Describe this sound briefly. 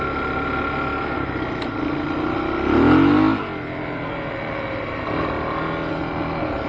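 Off-road vehicle's engine running steadily.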